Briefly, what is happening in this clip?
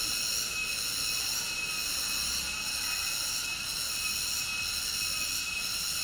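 Cicadas droning.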